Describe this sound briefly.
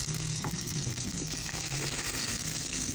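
Semolina-coated kingfish steaks and prawns shallow-frying in hot oil in a pan: a steady sizzle. A few sharp clicks of metal tongs against the pan break through as the prawns are turned over.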